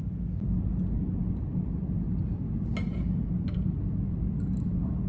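Steady low rumble of café room noise with a couple of light clinks of glassware and tableware about two and a half seconds in.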